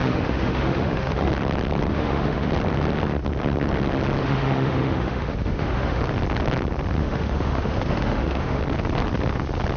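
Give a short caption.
Multirotor drone's propellers and motors humming steadily at a constant pitch, picked up close on the drone's own microphone with wind buffeting it.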